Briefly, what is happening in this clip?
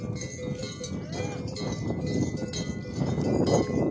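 Metal bell hanging from a walking camel's neck, clanking irregularly with the camel's stride, its ring lingering between strikes.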